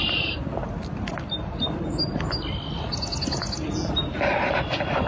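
Wild songbirds singing: a fast high trill right at the start, scattered short chirps, and another quick run of high notes about midway. A brief broader rustling noise comes near the end.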